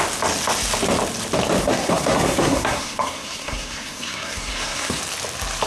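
Pieces of barramundi (white sea bass) sizzling as they deep-fry in oil in a wok, being fried until golden and crisp. Over it, a knife chops shallots on a cutting board in quick, uneven strokes that thin out in the second half.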